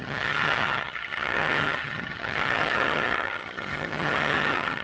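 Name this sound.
skis on snow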